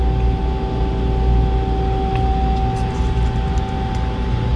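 Steady machine hum from a powered-up Mazak CNC lathe standing idle and the surrounding shop machinery: a low rumble with a constant mid-pitched tone, and a few faint clicks.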